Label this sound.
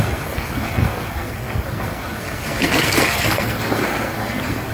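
background noise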